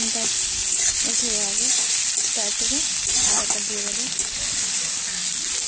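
Sliced onions and dried red chillies frying in hot oil in a metal kadai: a steady sizzle as the onions brown, with the metal spatula scraping and clicking against the pan now and then as they are stirred.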